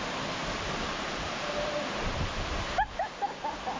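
Steady rushing roar of a waterfall plunging into a rock pool. About three seconds in the roar drops suddenly, and a few short rising calls follow.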